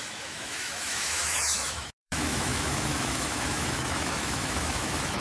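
Steady rushing noise of heavy rain and floodwater, broken by a brief dropout about one and a half seconds in.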